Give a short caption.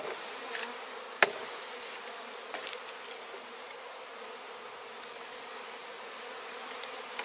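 Swarm of honeybees buzzing steadily as a package of bees is opened and tipped into a hive, the bees stirred up and flying out.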